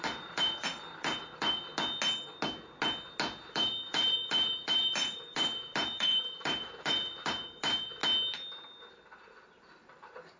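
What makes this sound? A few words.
hammer on anvil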